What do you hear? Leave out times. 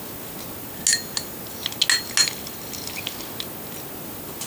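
Small metal clicks and clinks from a Shakespeare Wonderspin 2661 spincast reel being handled, with its copper front cover being fitted back over the spool.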